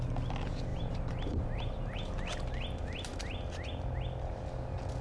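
A bird calling a quick run of short rising chirps, about two a second, over a steady low hum. A single sharp knock about one and a half seconds in is the loudest sound, with a lighter click a couple of seconds later.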